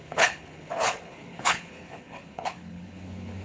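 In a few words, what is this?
palette knife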